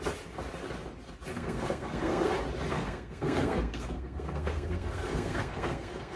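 Rustling and handling noise as items are rummaged out of a backpack, an uneven crinkle and scuff that comes and goes.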